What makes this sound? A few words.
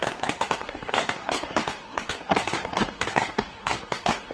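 bangs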